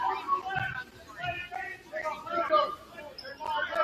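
Indistinct voices in a basketball gym, players and spectators talking and calling out with no words made out.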